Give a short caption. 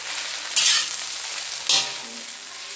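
Food frying and sizzling in a hot pan while a spatula stirs it.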